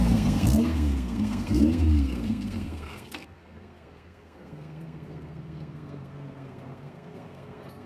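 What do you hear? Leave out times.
Off-road 4x4s driving past one after another on a gravel track.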